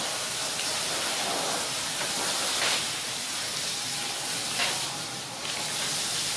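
Steady hiss with two or three brief light taps.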